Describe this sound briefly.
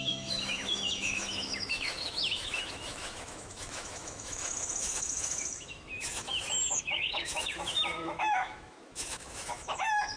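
Birds chirping in quick, rapid calls, mixed with chickens clucking, a farmyard chorus. Short scrapes of a small trowel digging into sand come now and then.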